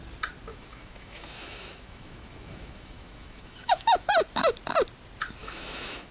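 About four seconds in, an animal gives a quick run of five or six short yelps, each falling in pitch, lasting just over a second. Before it there is only faint rustling and a tick or two.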